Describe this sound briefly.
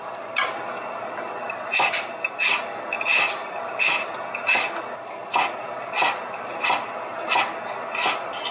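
Kitchen knife slicing myoga (Japanese ginger) on a wooden cutting board: a run of sharp knocks as the blade meets the board.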